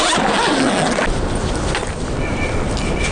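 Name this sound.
zipper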